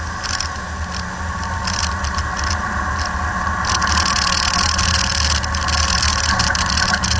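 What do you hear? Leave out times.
Land Rover driving along a snowy gravel mountain track: a steady low engine drone, with scattered clicking and crackling from the tyres on packed snow and gravel and from small rattles.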